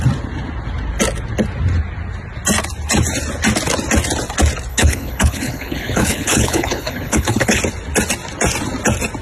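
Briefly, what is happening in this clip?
Scraper crunching through thick frost built up on a freezer's walls.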